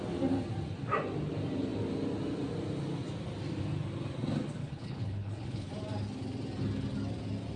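Steady urban street noise, the low hum of passing traffic, with faint voices in the background; it starts after a brief moment of silence.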